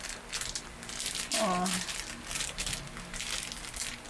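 Plastic snack-bread wrapper being torn open and crinkled by hand, a run of quick crackling rustles. A brief vocal sound comes about one and a half seconds in.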